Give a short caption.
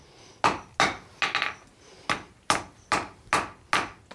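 Hand hammer striking hot steel on an anvil, forging a scarf for a forge weld.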